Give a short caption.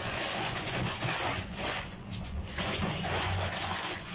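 Off-camera rummaging.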